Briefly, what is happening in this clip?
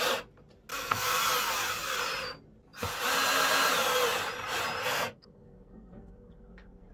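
Hand adjustment of a homemade plywood band saw's tilt mechanism.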